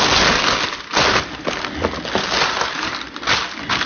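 Plastic poly mailer bag being torn open and crinkled by hand, in a series of irregular ripping, rustling bursts.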